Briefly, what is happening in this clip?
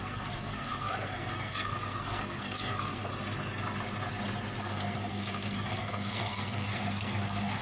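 Small rock-style waterfall fountain trickling steadily, with light splashing drips and a low steady hum underneath.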